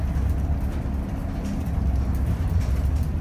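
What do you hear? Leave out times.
A 2010 Scania K280 city bus under way, heard from inside the cabin.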